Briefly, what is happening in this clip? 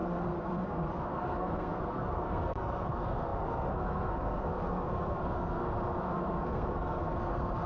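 Steady rush of wind and road noise from a bicycle riding on asphalt.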